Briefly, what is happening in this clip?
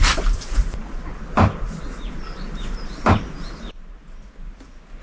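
Rustling, scraping handling noise.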